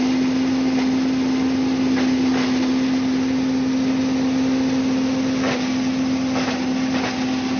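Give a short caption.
Old communist-era maize grinding mill running steadily with a constant hum and a rasping grind as whole corn cobs are fed in. Occasional sharp knocks.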